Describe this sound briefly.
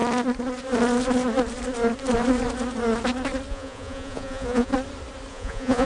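Honeybees from an opened hive buzzing close to the microphone.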